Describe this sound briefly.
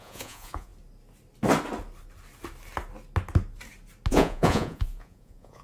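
Hands handling a cardboard trading-card box and the hard plastic card holders inside it: a few short scrapes and rustles with light knocks, separated by quiet stretches.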